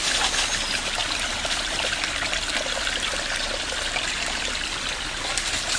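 Shallow woodland creek trickling over rocks, a steady even rush of water.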